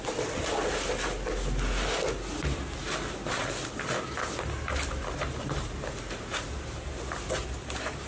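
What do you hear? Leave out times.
Rustling, scuffing and small irregular clicks as a pair of CTR Coaster trekking shoes is pulled onto the feet and the laces are pulled tight and tied.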